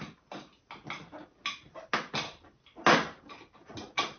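A quick, irregular run of short knocks, clicks and scrapes from hand-fitting a flat-pack chair's leg and screws, with one louder knock about three seconds in.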